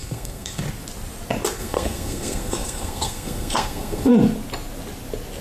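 Close-up chewing and gnawing on bone, with scattered sharp cracks and crunches. About four seconds in, the eater makes a short vocal sound that falls in pitch, the loudest moment.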